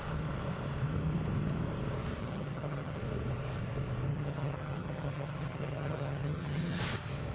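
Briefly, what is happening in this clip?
Motorcycle engine running steadily while riding along a road, with a few short sharp sounds scattered through.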